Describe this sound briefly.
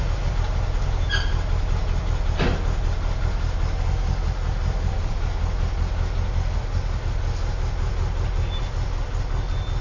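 A door slams shut.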